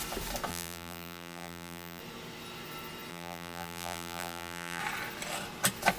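A pencil scratching on plywood and a steel ruler being handled and set against the board, with two sharp taps near the end.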